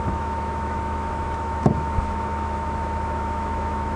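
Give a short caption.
Steady electrical hum and hiss with a constant high whine, the background noise of a computer recording setup.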